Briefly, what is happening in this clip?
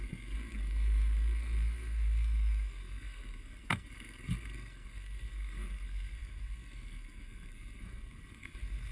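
Trail motorcycle running as it rides a rough singletrack.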